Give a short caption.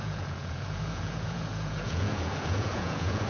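Toyota JZX100 Cresta's turbocharged 3-litre 1.5JZ straight-six (2JZ bottom end, 1JZ head) idling just after its first start in two years.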